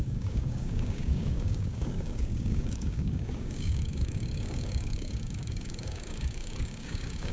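Wind buffeting the microphone of a camera riding on a mountain bike, mixed with the rumble of knobby tyres rolling over a dirt trail.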